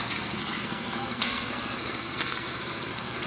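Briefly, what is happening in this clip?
An engine running steadily at idle, a low, evenly pulsing drone.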